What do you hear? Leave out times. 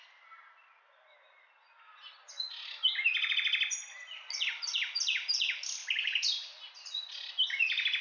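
Nightingale singing.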